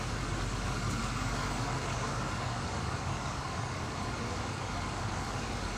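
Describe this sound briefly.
Steady engine-like rumble and hiss of machinery around a warehouse loading dock.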